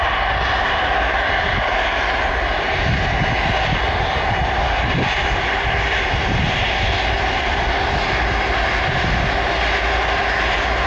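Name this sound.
jet airliner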